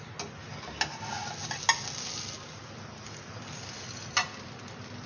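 Egg-coated bread toast sizzling in a non-stick frying pan, with a few sharp clicks of metal spatula tongs against the pan as the toast is gripped and flipped. The loudest click comes a little under two seconds in.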